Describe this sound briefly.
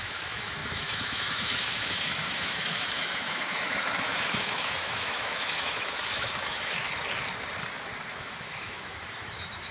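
Model train running past on the track, a blue diesel locomotive with its coaches.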